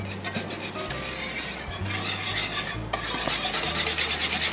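Thick cheese sauce being stirred in a pan, the utensil scraping and slapping through it in quick, regular strokes.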